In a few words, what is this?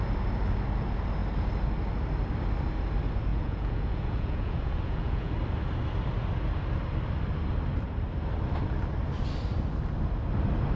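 background noise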